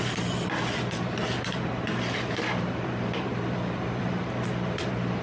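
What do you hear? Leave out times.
Metal spatulas chopping and scraping a freezing Fanta ice cream mixture on a steel cold plate: irregular sharp taps of the blades striking the plate among scraping strokes, over a steady low hum.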